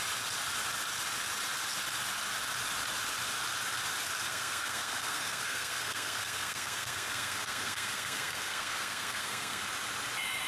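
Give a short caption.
OO gauge model trains running.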